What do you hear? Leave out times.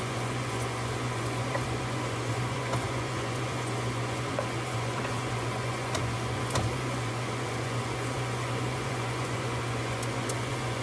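Chopped garlic and onions sautéing in oil in a nonstick pan, a steady sizzle with occasional clicks as a wooden spatula stirs and taps the pan, over a constant low hum.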